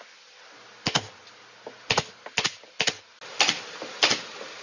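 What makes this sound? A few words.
tapping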